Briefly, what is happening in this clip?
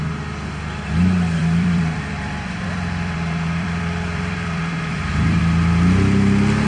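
Four-wheel-drive engine running and revving unevenly as it crawls along a muddy bush track.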